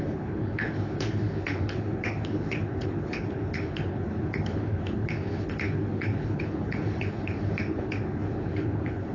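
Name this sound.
clicks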